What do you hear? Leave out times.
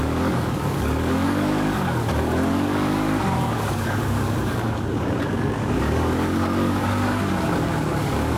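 Small youth quad ATV's engine running.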